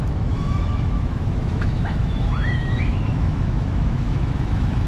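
Steady low rumble of street traffic and motorbikes, with a few short rising, whistle-like tones in the middle.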